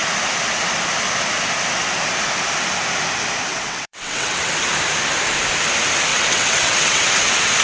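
Steady rushing of a waterfall pouring into a rock pool, a continuous even roar of falling water that cuts out for an instant about halfway through.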